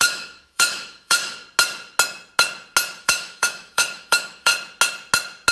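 Hand hammer striking a steel rivet on an anvil, peening it over to set a skillet's handle: a steady run of about fifteen sharp, ringing metal strikes that speed up from under two to about three a second.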